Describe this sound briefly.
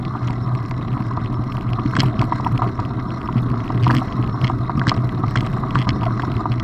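Mountain bike rolling along a loose gravel track: a steady rumble of tyres on stones and wind on the microphone, with frequent sharp clicks and rattles from stones and the bike.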